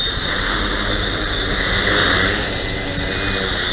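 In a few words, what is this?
drone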